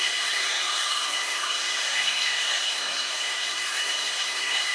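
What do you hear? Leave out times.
Stick vacuum cleaner running on a laminate floor: a steady motor whine over suction noise.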